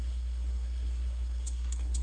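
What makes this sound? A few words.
computer mouse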